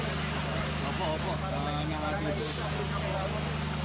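Indistinct voices over a steady low hum from an idling vehicle engine, with a short hiss about two and a half seconds in.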